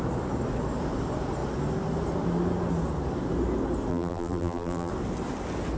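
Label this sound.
ambient noise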